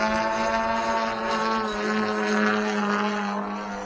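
Desert Aircraft DA-120 twin-cylinder two-stroke gas engine of a large radio-control aerobatic plane in flight, running at a steady high pitch with its propeller buzz, getting a little fainter near the end. The engine is pulling strongly again after its trouble, its torque back by the pilot's reckoning.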